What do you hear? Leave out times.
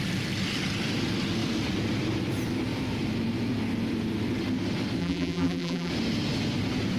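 Steady loud machinery drone with a low, even hum under a broad hiss, unchanging throughout.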